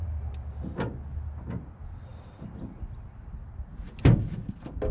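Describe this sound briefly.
Knocks and scrapes of a Coosa board panel being shifted and pressed against a jon boat's transom.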